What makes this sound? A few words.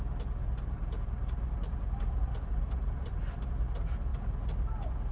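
vehicle engine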